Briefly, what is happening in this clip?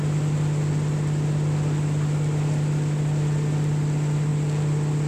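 Tour boat's engine running at a steady cruising drone, with water rushing past the hull.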